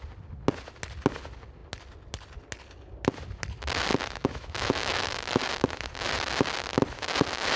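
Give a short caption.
Piroff 'Pyroman' 100-shot, 1-inch consumer fireworks cake firing: a rapid run of sharp launch thumps and burst bangs, with long stretches of dense crackling from the crackle-effect stars.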